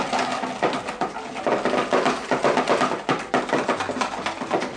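Wire balloon whisk beating thick chocolate cake batter in a plastic mixing bowl: quick, irregular clicks and scrapes of the metal wires against the bowl.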